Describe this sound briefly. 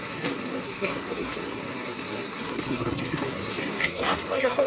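A vehicle engine idling steadily under indistinct voices, with a few light clicks.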